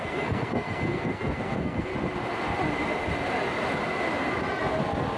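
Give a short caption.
Overhead crane in a large workshop hall running while it holds a suspended Shinkansen car body.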